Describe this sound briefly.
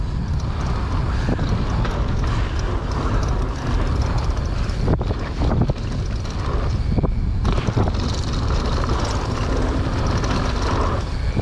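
Wind buffeting the microphone over a continuous low rumble and rattle of tyres on a dirt trail during a fast mountain-bike descent.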